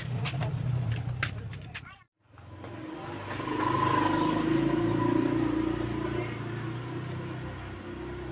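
A few light clicks over a low hum, then, after a brief dropout, a motor vehicle's engine swells and slowly fades away.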